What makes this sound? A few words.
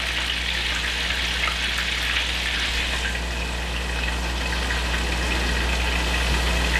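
frying meat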